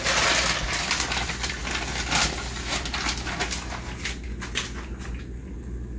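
Crinkling and rustling of a plastic bag of shredded cheese being opened and handled, with cheese sprinkled into the pan over a low sizzle from the omelette cooking on high. The crackly rustling is busiest at first and thins out toward the end.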